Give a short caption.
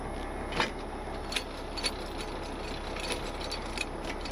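Heavy wrecker's diesel engine idling steadily with the PTO engaged, while a hand-cranked support leg is wound down, giving scattered light clicks and knocks from the crank and leg.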